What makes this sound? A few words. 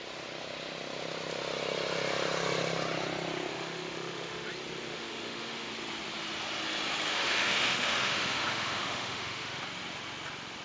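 traffic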